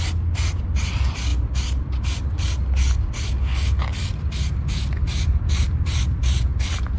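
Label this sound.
spray can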